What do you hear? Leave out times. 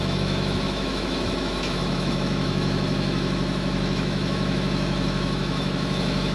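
Four-wheel drive and caravan engine running steadily at low speed.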